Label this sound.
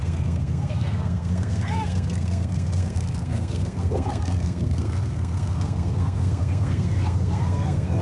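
race car engine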